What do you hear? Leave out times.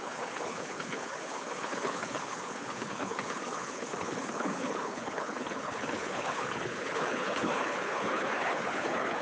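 Miniature railway train running along the track behind a small steam locomotive: a steady rumble from the carriages with irregular clicks of the wheels on the rails.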